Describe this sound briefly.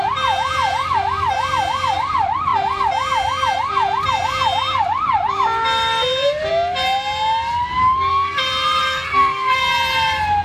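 Ambulance sirens heard from inside the vehicle on an emergency run.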